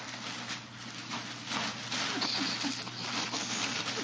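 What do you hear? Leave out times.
Foil (mylar) birthday balloons crinkling and rustling in quick, irregular crackles as a puggle pushes into them and tugs at their ribbons, tangled up in the bunch.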